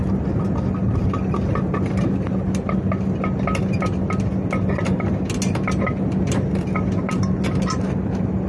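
Irregular light metallic clicks and clinks from the threaded chrome pop-up waste body turning by hand against the basin fitting. They begin about half a second in, come thickest in the middle, and stop about a second before the end.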